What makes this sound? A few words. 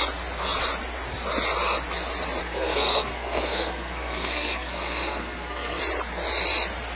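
barn owl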